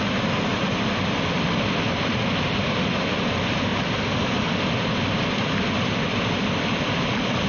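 A small waterfall pouring over rocks into a pool: a steady, even rush of water.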